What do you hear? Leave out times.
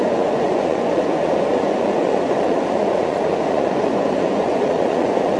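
Steady, even rumbling noise with a faint flutter in the low end, unchanging throughout.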